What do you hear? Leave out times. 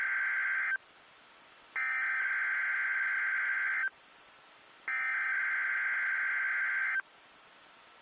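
NOAA Weather Radio EAS/SAME header for a Required Weekly Test.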